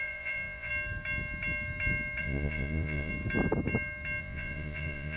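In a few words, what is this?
train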